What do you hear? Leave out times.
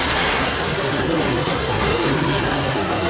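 Steady rushing noise of wind and water, heavy in the low end.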